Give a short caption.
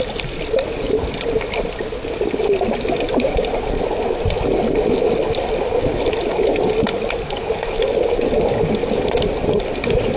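Muffled underwater water noise picked up by a camera in a waterproof housing just below the surface: sloshing and gurgling, with many scattered faint sharp clicks.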